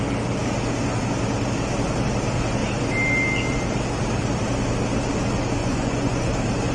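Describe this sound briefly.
Mazda CX-9 engine idling steadily.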